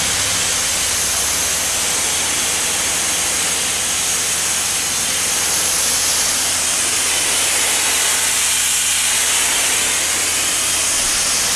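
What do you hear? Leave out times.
Kranzle K1322TS electric pressure washer spraying a wide fan of water from its gun onto a vehicle panel: a steady hiss of water spray.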